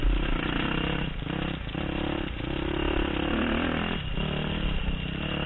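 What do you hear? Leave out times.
Dirt bike engine running as it is ridden along a rough trail, with chassis clatter over the bumps.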